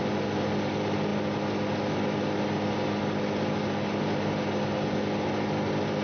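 Engine running steadily at idle, starting suddenly after a moment of silence and cutting off abruptly near the end.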